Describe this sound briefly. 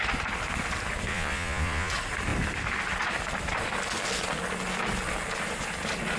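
Santa Cruz Chameleon hardtail mountain bike on 27.5+ tyres riding downhill over a dirt and rock trail: tyres crunching and the bike clattering over rough ground in many quick knocks, with wind rumbling on the helmet-mounted microphone.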